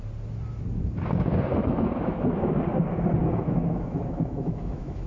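A loud thunderclap breaks about half a second in, crackling and then rumbling away, fading over the next few seconds, over falling rain.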